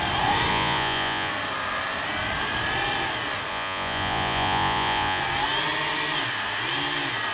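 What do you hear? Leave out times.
DJI FPV drone's motors and propellers whining, the pitch rising and falling over and over as the throttle changes.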